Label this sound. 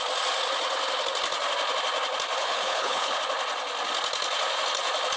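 starter engine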